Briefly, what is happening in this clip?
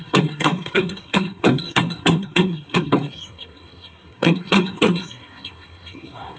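Hand hammer striking the wooden planking of a small boat hull.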